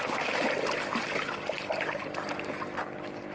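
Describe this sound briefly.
Small terriers splashing into a pond and paddling through the water.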